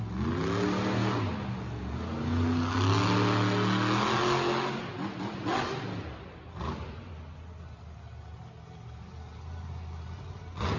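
Monster truck engine revving hard, its pitch climbing and falling for about five seconds before it eases off to a lower run. A few sharp bangs come around the middle and again near the end.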